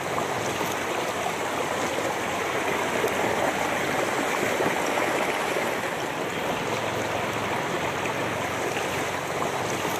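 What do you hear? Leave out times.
A shallow, rocky river flowing and rippling over stones: a steady rush of running water.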